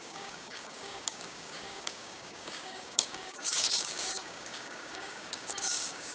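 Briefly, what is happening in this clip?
Small pointed parchment-craft scissors snipping between perforations in parchment paper, a scatter of light, sharp clicks.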